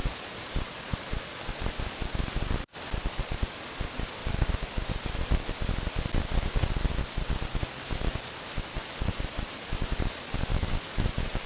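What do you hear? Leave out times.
Floodwater rushing over a lake spillway and down a rocky channel: a loud, steady rush of white water from the very high, fast-moving flow.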